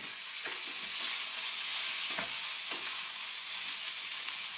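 Sliced onion, carrot, red pepper and chicken sizzling in hot oil in a frying pan, with a steady hiss. A wooden spatula stirs them, knocking or scraping against the pan a few times.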